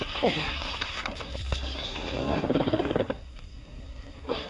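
Camera handling noise: the microphone rubbing and bumping against a shirt as the camera is swung about, over a low rumble.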